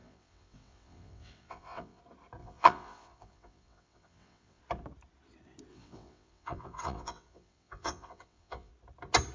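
Irregular metal clicks, knocks and scrapes of a steel fire-extinguisher bracket being hooked into the holes of a car's sheet-metal trunk crossmember and then fastened with a hex key. The loudest knock comes about three seconds in.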